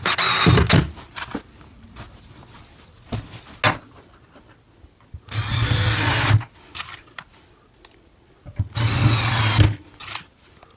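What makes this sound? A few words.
cordless drill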